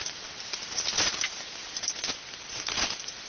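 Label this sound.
stirring stick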